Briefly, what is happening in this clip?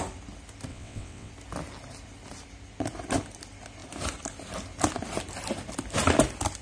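Packaging being handled and unwrapped: irregular crinkling and rustling with some tearing, coming in louder clusters several times.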